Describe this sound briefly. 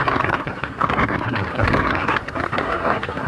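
Riding noise from a scooter on a rough gravel road: tyres crunching over loose stones as a dense hiss full of small scattered clicks, with wind.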